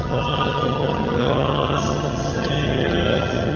Fragment of a mass in de Cathédrale de Notre Dame (1). Binaural recording.
Paris, France